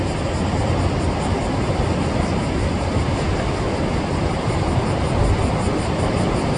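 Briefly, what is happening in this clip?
Steady rushing of sea surf at the shore, with a low rumble underneath.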